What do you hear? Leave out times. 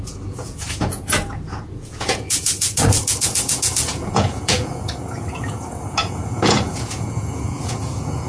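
Kitchen handling sounds: a few separate knocks of utensils and cookware.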